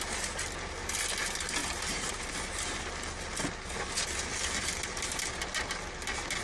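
Paper food wrappers crinkling and a plastic takeout tray clicking as fried chicken tenders are handled, with the crackles coming thicker after about five seconds. Under it runs a steady low rumble from the car cabin.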